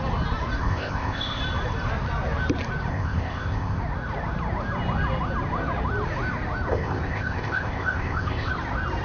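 An emergency vehicle's siren wailing in quick up-and-down sweeps, over steady low street noise. A single short knock about two and a half seconds in.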